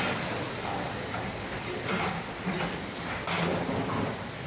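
Kitchen clatter on stainless-steel work counters: utensils and containers being handled over a steady background hum, with a sharp knock about two seconds in and a louder clatter about three and a half seconds in.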